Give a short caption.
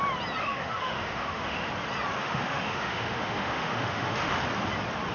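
Surf washing steadily on a shore.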